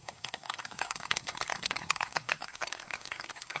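Applause from a small group outdoors, individual hand claps heard distinctly rather than merged into a roar.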